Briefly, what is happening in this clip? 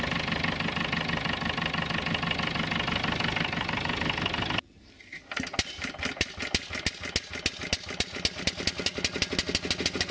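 A Massey Ferguson 35 tractor engine running.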